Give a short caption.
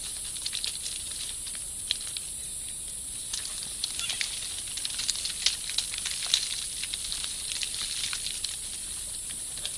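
Rainforest background.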